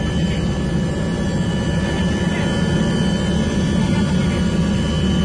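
Helicopter cabin noise: the engine and rotor running steadily, a deep rumble with a thin, high turbine whine over it.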